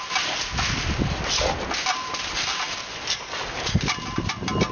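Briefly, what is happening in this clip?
Chain-link kennel fence and metal gate rattling and clinking as excited dogs jump up against the wire.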